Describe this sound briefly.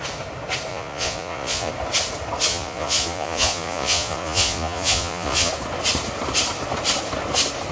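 Steam locomotive hauling a passenger train.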